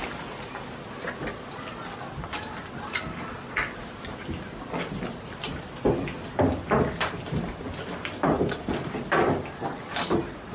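Goat kid chewing a red treat with its mouth open, giving irregular wet crunches a few times a second. The crunching grows louder and closer together about halfway through.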